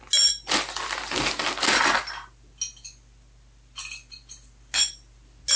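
Metal clinking of a wrench and hose fittings as a hose fitting is taken off a dive compressor's air filter. There is a sharp clink, then about two seconds of rustling and scraping, then three lighter clinks.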